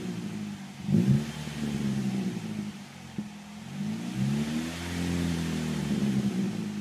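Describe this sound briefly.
Chevrolet Cobalt's four-cylinder engine heard through its MagnaFlow exhaust, revved in a series of quick throttle blips and a couple of slower swells, each dropping back to idle.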